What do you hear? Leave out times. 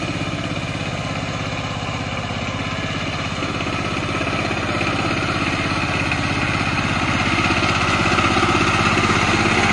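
Two-wheel power tiller's single-cylinder diesel engine running steadily while its rotary tiller churns wet, muddy soil.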